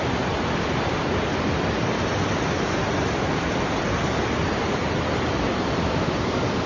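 Steady rushing of the river in the gorge below, mixed with wind on the microphone.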